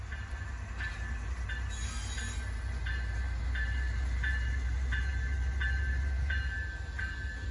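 A pair of CN diesel locomotives rumbling past, loudest in the middle and easing near the end. A bell rings over the rumble, struck about every two-thirds of a second, as is usual for a locomotive making a reverse move.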